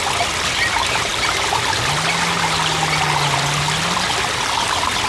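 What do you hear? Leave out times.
Running water trickling and splashing steadily into a small pond.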